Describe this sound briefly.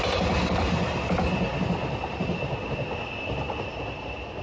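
A JR Shikoku 8600 series electric limited express passing close by, wheels clattering over rail joints with a steady high tone above them, fading as it moves away.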